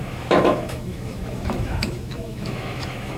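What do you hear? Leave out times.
Small clunks and scrapes of a screwdriver and loose parts being handled against a roller on a workbench.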